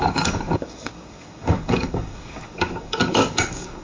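Drill press vise being screwed closed: scattered metal clicks and knocks from the screw and sliding jaw, with the sharpest clicks about three and a half seconds in.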